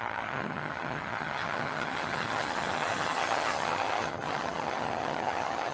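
Chicago 'L' Orange Line rapid-transit train running through, its wheels on the rails making a steady, loud noise.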